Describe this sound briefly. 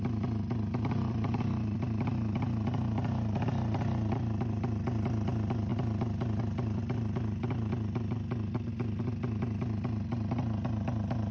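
Single-cylinder engine of a modified drag-style motorcycle running loud and steady through an aftermarket exhaust at a fast idle, its firing pulses rapid and even.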